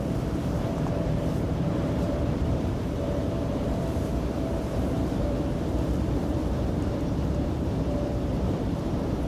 Carn Brea, Cornwall, UK - The Mast
Recorded on a windy day, beside a radio/telephone mast, the sound is the wind passing through it. I used a Tascam DR100.